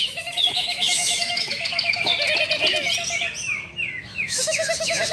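Several caged greater green leafbirds (cucak ijo) singing at once in a contest round: a dense, overlapping chatter of quick chirps, trills and downward-sweeping whistles, with a lower, steadier note coming and going beneath.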